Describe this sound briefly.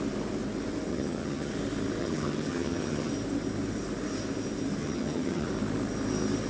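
Helicopter engine and rotor running steadily at a constant level, with a faint high turbine whine above the low rotor and engine note.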